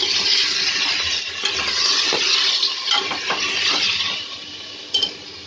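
Mutton pieces sizzling in hot mustard oil in an aluminium pressure cooker while a steel ladle stirs them, clinking against the pot several times. The sizzle fades about four seconds in.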